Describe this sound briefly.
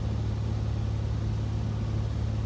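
Light bush plane's piston engine and propeller droning steadily in flight, heard from inside the cabin as a loud low hum that holds one pitch.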